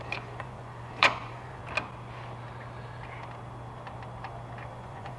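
A ratchet and Torx socket clicking and tapping on the high-pressure fuel pump's E8 Torx fasteners: a few sharp, irregular metallic clicks, the loudest about a second in, then fainter scattered ticks. A steady low hum runs underneath.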